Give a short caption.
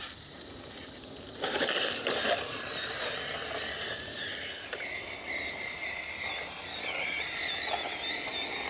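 FMS FCX18 Hummer EV micro RC crawler crawling over rock in low gear: faint whir of its small electric motor and geartrain, with its tyres scraping and crunching on stone and dry leaves.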